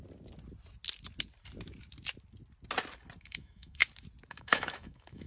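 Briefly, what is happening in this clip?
Dry twigs and brush crackling as they are handled and laid onto an unlit campfire lay.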